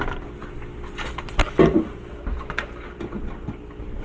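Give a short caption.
Scattered light clicks and knocks of close handling.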